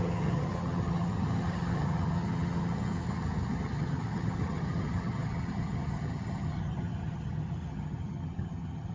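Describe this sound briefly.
Kubota DC-70 Plus rice combine harvester running while it harvests lodged rice: a steady diesel engine hum under the rushing noise of the cutter and threshing drum.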